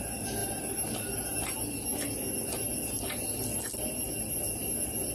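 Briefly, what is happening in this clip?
A steady high-pitched whine with faint sharp clicks scattered at irregular intervals, over low background noise.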